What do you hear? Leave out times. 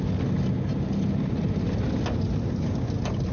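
Engine and road noise inside a moving bus: a steady rumble, with occasional short clicks and rattles.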